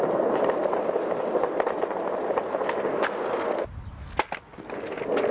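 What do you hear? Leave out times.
Skateboard wheels rolling over concrete paving slabs and brick paving, a steady rough rumble with frequent irregular clicks as the wheels cross the joints.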